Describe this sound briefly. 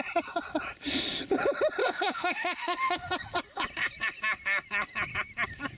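A man laughing hard and long in rapid, repeated bursts.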